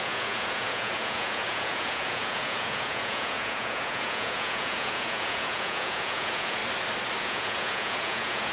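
Steady, loud rush of water cascading over rocks in an animal exhibit's stream, dropping away just before the end.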